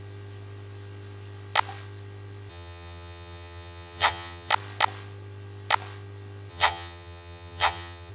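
Computer mouse clicking seven times at uneven intervals, some clicks followed by a lighter second tick, over a faint steady low hum.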